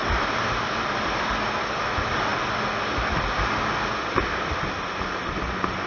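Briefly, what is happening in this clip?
Ski-Doo Expedition 900 ACE snowmobile running at a steady cruise, its three-cylinder four-stroke engine humming under a constant rush of wind and track noise.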